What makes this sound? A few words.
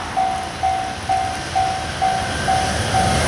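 freight train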